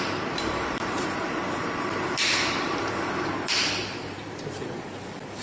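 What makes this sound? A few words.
kitchen utensils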